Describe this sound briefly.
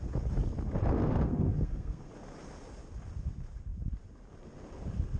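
Wind rushing over an action camera's microphone during a fast run down a groomed ski slope.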